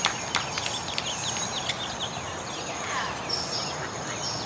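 Many short bird chirps and calls over a steady high insect hum and a low background murmur, with a few light clicks in the first half-second.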